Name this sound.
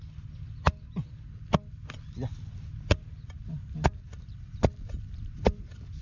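digging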